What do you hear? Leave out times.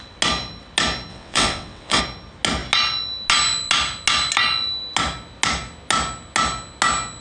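Blacksmith's hammer beating a red-hot steel bar on an anvil.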